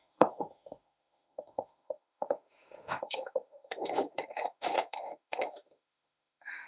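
The cap being twisted off a square glass bottle of Sailor Manyo Shirakashi fountain pen ink. There is a sharp click about half a second in, then a run of crunchy scraping and crackling clicks as the cap turns free.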